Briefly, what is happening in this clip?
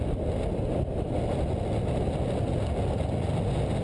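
Steady rush of wind noise on the microphone of a hang glider in gliding flight, airflow buffeting the glider-mounted camera.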